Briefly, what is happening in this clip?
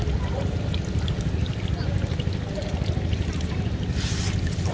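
Shallow rainwater running over flooded grass, a steady trickling rush under a low rumble.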